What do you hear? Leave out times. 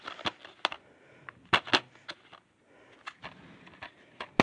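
Plastic DVD and CD cases being handled, with scattered clicks and taps.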